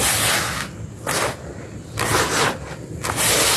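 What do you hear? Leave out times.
Dry, grainy red dirt being crumbled by hand and poured back into a basin: a dozen or so short gritty rustles and crunches, one after another with brief pauses between them.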